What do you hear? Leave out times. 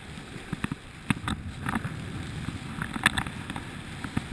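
A steady rushing noise with frequent short knocks and scrapes, typical of riding down a packed-snow slope, with no engine note.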